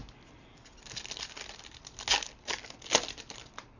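Trading card pack wrappers crinkling and tearing as packs are ripped open and cards pulled out, in a run of short rustles and rips.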